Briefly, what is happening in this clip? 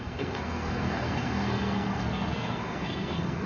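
Steady road traffic noise of vehicles passing.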